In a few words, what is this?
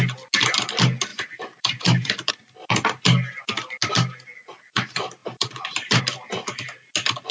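keyboard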